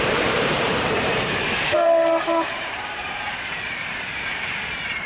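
PKP Intercity EU44 electric locomotive (Siemens Taurus) passing at speed with a passenger train, a loud rush of wheels and air. About two seconds in it sounds its horn in a short blast, broken briefly in the middle. The coaches then roll past more quietly with wheels clicking over the rail joints.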